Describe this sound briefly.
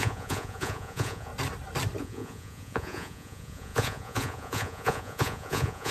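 Chef's knife chopping celery stalks on a wooden cutting board.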